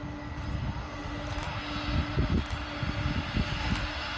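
Boeing 747-400 jet engines running as the airliner rolls along the runway: a steady engine noise with a hiss that grows a little toward the end.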